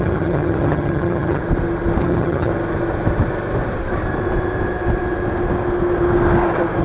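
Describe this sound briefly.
Cruiser motorcycle's engine running at a steady cruising speed, with rumbling road and wind noise.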